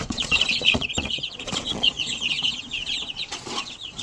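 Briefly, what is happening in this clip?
A tote full of young chicks peeping constantly, many rapid high chirps overlapping.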